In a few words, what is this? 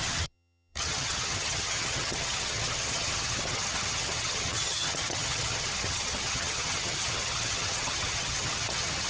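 rain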